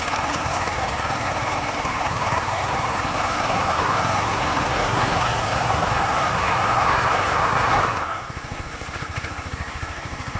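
Single-cylinder engine of a Royal Enfield Hunter 350 motorcycle running at low revs with a steady beat, under a rushing noise that builds and then cuts off sharply about seven and a half seconds in, leaving the engine beat on its own. A few quick clicks just at the start.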